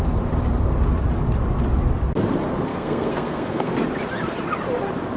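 Motorhome under way: the engine's low drone and road rumble heard inside the cab. About two seconds in, after a cut, this changes abruptly to rushing wind and road noise with much less low rumble.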